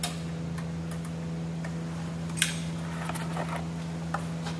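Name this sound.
hand tools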